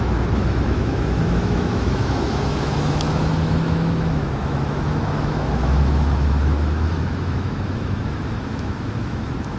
Rose Garden, Allentown, PA, USA - Tilghman & Ott
I recorded this on the corner of Tilghman and Ott with a Sony. There is heavy traffic in this area especially this early on a weekday.